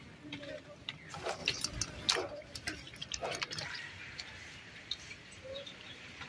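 Small fish being washed by hand in a steel bowl of water: faint wet squishing and dripping with scattered light clicks.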